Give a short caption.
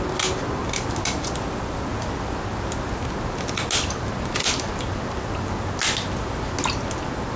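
Red-handled kitchen scissors snipping through crawfish shells, a series of sharp, short snips at irregular intervals.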